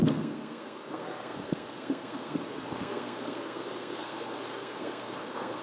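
Microphone handling noise: one loud thump as the microphone is taken out of its stand clip. It is followed by quiet room tone with a few faint rustles and ticks of the microphone and papers being handled.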